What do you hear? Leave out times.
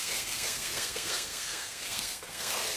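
A cloth wiping a countertop: continuous rubbing in quick back-and-forth strokes.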